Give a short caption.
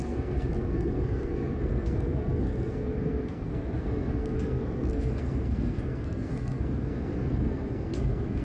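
Siemens Nexas electric suburban train heard from inside the carriage while running at speed: a steady low rumble of wheels on the rails.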